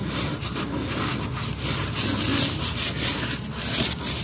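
A blue shop towel rubbing back and forth over wet, foamy chrome on a motorcycle exhaust, making a run of soft, uneven wiping strokes as the rust-remover solution is wiped off.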